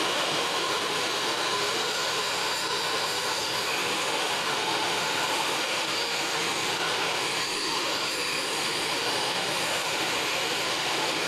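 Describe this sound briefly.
Portable table saw running steadily while it cuts a quarter-inch dado into a wooden cabinet panel.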